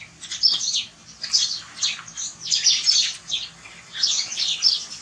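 Rapid high-pitched chirping calls that come in short clusters, roughly one cluster a second.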